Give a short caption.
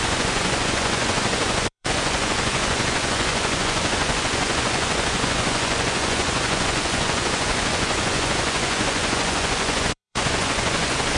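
Analog TV set hissing with loud static after the channel's analog transmitter has been switched off, leaving no signal.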